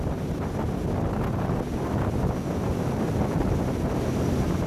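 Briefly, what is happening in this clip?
Steady rushing wind noise on the microphone mixed with the churning white-water wake and deep engine rumble of a water-jet fast supply vessel running at high speed, powered by four MTU 16V4000 diesels driving Hamilton water jets.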